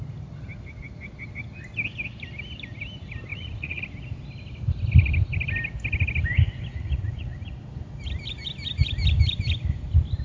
Sound effects > Animals
Various Birds - Hawk's Point Golf Course; Includes Northern Mockingbird, Red-bellied Woodpecker, Male Red-Winged Blackbird, Northern Bobwhite, and Northern Cardinal; Some Insects
Five species of bird calling, as said on the title.
birds, blackbird, bobwhite, cardinal, field-recording, golf, mockingbird, red-bellied-woodpecker, red-winged-blackbird, woodpecker